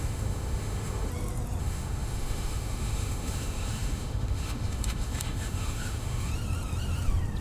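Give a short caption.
A bass being reeled in hard to the boat on a baitcasting reel.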